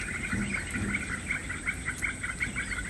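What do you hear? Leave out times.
Wetland ambience.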